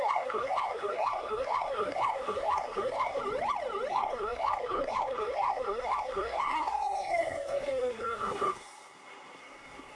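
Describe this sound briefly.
Fire truck's siren sounding a fast yelp, its pitch sweeping rapidly up and down.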